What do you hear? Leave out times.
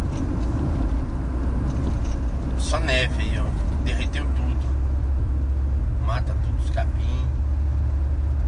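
Steady low rumble of a car's engine and tyres on the road, heard from inside the cabin while driving.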